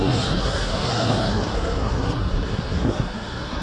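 Wind buffeting the microphone in an uneven low rumble, over a steady rush of sea surf.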